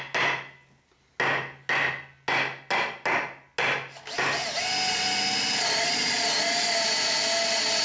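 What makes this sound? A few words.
cordless drill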